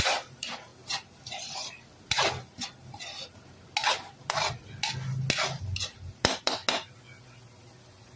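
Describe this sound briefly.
Metal spatula scraping and stirring a chunky tuna-and-vegetable filling in a wok.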